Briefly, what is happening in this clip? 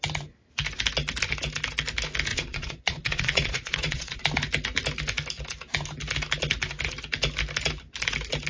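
Fast, continuous typing on a Womier K66 acrylic-cased mechanical keyboard with unlubed Gateron Blue clicky switches.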